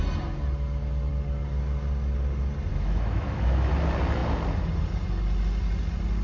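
Stunt jet ski and boat engines running on the lagoon: a steady low engine drone that swells to a louder rush about three and a half seconds in.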